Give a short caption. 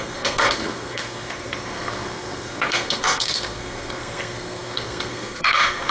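Hand ratchet clicking in short bursts, a few clicks at a time with pauses between, as a bolt on the thermostat housing is tightened down.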